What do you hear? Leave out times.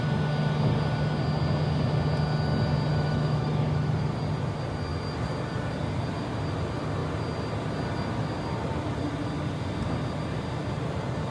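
Cabin noise of a Beechcraft Premier I business jet taking off and climbing: its twin Williams FJ44 turbofans at high power give a steady drone with a low hum and a layer of steady whining tones.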